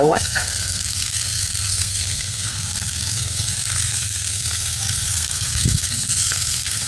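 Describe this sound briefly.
Shrimp and squid skewers sizzling steadily on a wire grill rack over hot charcoal.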